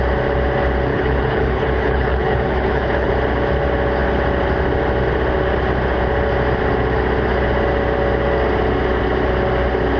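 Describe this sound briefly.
Caterpillar 299D XHP compact track loader's diesel engine running loud and steady at high speed.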